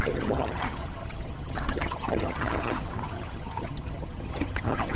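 Gentle river water lapping against an inflatable paddleboard, with scattered small drips and splashes, over a steady low rumble.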